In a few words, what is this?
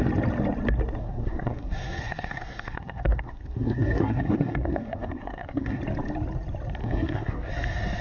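scuba regulator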